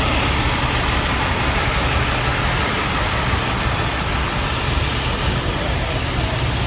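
Semi truck's diesel engine idling steadily, a constant low rumble under a haze of outdoor yard noise.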